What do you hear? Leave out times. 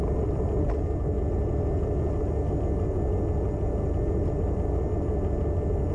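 Steady wind rumble on a moving action camera during a ride.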